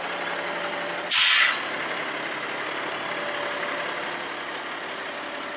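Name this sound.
truck air brake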